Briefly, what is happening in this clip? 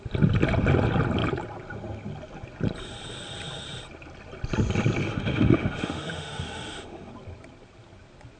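Scuba diver breathing through a regulator underwater.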